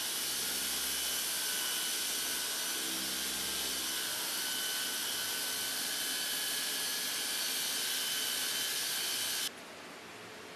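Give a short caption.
Compressed air blowing out a car emblem.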